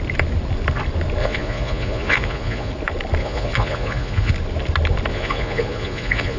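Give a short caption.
Muffled underwater sound through a waterproof camera housing: a steady low rumble of water with a hiss that swells and fades, dotted with irregular sharp clicks.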